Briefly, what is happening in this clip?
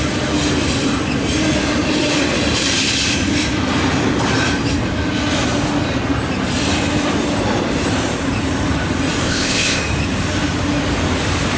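Double-stack intermodal freight cars rolling past at close range: a steady rumble of steel wheels on rail with wheel clatter. Brief high-pitched wheel squeals come a few times.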